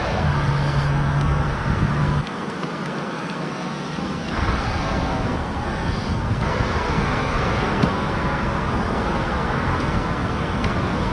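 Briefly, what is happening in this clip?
Steady outdoor noise of road traffic and wind on the microphone.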